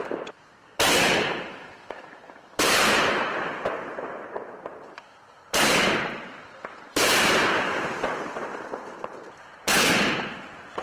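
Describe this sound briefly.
Mini canister artillery shells from a firework kit launching and bursting one after another.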